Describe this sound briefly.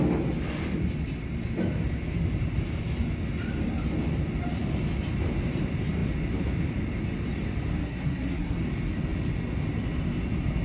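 A train running past on the track close by.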